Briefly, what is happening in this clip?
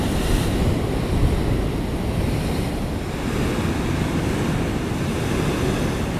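Ocean surf breaking and washing over rocks in a steady rush, with swells of hiss as waves break, and wind buffeting the microphone.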